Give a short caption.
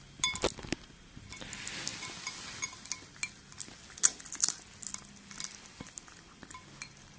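A cat eating from its dish: faint, scattered clinks and knocks against the bowl, some with a short ring, interspersed with quiet crunching.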